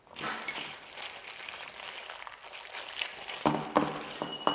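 A thin plastic bag crinkling and rustling as it is opened by hand. In the second half, small metal parts (a steel bracket, washers and a screw) clink and ring as they drop out onto the bench.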